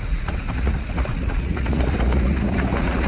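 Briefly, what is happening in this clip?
Wind buffeting a bike-mounted camera's microphone over the tyre noise and rattle of a mountain bike rolling down a dirt singletrack.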